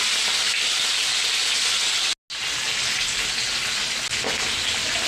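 Fish heads sizzling as they fry in hot oil in a steel wok, a dense, even crackling hiss. It cuts out for a moment about two seconds in and comes back softer.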